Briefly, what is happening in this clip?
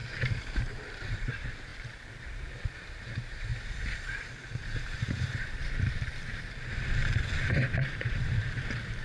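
Skis sliding and scraping over packed snow on a downhill run, with low wind rumble on the action camera's microphone.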